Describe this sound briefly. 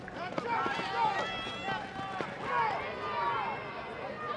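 Several voices shouting encouragement from the sidelines at runners during a 300-meter hurdles race, overlapping one another so that no words stand out.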